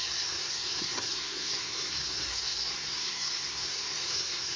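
Cubed chicken frying in oil in a metal pan, sizzling with a steady hiss.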